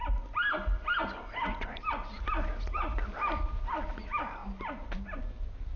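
Bull elk chuckling: a run of about a dozen short grunting calls, each dropping in pitch, about two a second, fading out near the end.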